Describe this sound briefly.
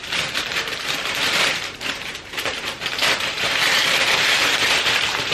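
Unpacking a cardboard gift box.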